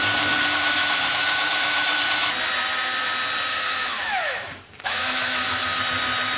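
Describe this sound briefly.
Electric drill spinning a mixing paddle through a cup of tinted resin, running steadily.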